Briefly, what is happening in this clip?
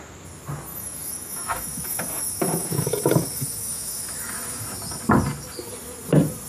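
Scattered light knocks and clinks of a clay pot and lid being handled and set down on a wooden table.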